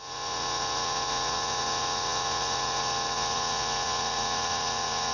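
Fuel-injector flow-test machine running, its injectors firing rapidly to spray test fluid into graduated cylinders with a steady electric buzz that swells in over the first second.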